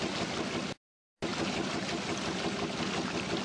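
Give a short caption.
Small motor boat's engine running steadily, with water rushing and churning in the wake alongside the hull.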